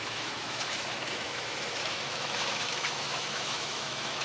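Water splashing steadily into an aquarium holding tank from its return pipe, a continuous rain-like patter on the water surface, over a low steady hum.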